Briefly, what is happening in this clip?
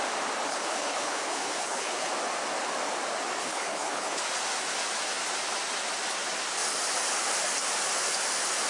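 Steady rush of a rocky mountain stream and its waterfall cascades.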